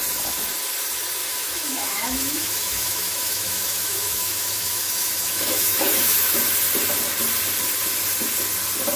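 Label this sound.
sizzling pot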